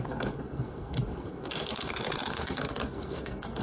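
Tarot cards being shuffled by hand. A few light card taps come first, then a dense run of rapid clicks lasting about a second as the two halves of the deck are riffled together, then a few more taps near the end.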